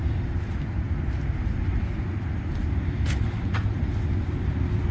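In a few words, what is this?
ambient rumble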